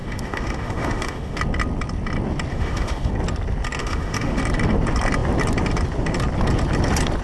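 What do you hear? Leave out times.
Downhill mountain bike descending a rocky dirt trail: tyres crunching over rocks, with the chain and bike rattling and sharp clicks and knocks from the hits.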